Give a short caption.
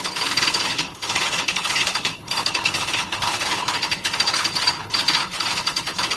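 1988 IBM electric typewriter typing stored text out automatically.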